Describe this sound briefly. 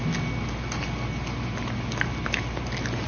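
A puppy chewing dry kibble from a metal bowl: faint, irregular crunches, about a dozen of them.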